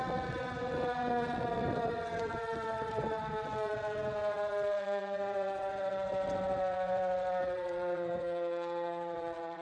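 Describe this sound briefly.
Outdoor warning siren sounding a very short blast.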